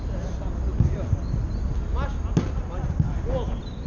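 Football being kicked on an artificial-turf pitch: three sharp thuds, about a second in, at about two and a half seconds and just after three seconds, the last two the loudest.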